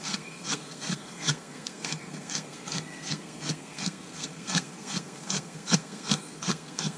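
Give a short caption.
Green Scotch-Brite pad scrubbing the brass fittings of a boxwood folding rule, back-and-forth abrasive rubbing.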